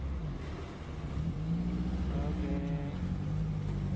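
Off-road 4x4's engine running under load on a trail, getting louder about one and a half seconds in as it is revved and holding there.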